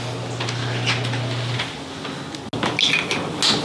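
Eggs frying in oil in a stainless steel pan: two sharp pops of spitting fat, about half a second apart, near the end. Before them there is a faint steady low hum.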